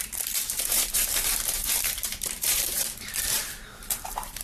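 Plastic shrink-wrap film crinkling as it is peeled off a CD jewel case, a quick run of crackles that thins out to a few light clicks near the end.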